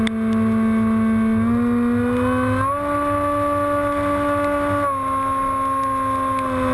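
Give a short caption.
Onboard sound of a HobbyKing Bixler RC glider's electric motor and propeller running at steady throttle.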